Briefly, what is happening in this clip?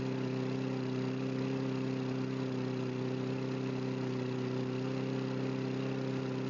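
Lawn-Boy mower's 149cc Kohler XT engine pull-started.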